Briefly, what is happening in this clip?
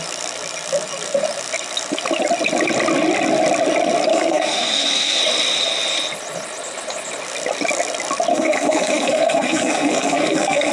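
Scuba diver breathing through a regulator underwater.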